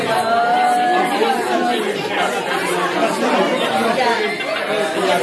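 Chatter of many people talking at once, overlapping conversations throughout.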